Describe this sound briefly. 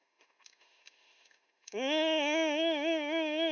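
A man chews a mouthful of bone-in raw gizzard shad slices, with faint small crunchy clicks.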